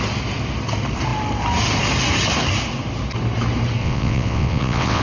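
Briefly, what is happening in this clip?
Plastic packaging and a reusable shopping bag rustling as groceries are packed at a store checkout, with scattered handling clicks over a steady low hum.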